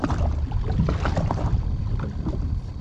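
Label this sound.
jet ski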